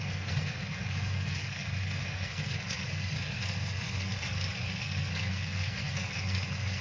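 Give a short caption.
Kubota DC-70 combine harvester's diesel engine running steadily as it cuts rice, growing gradually louder as the machine comes closer.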